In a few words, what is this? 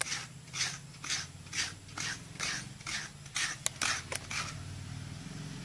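coconut scraper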